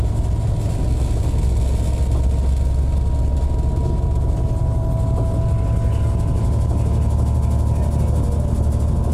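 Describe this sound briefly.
Passenger train running on the rails, heard from inside the carriage.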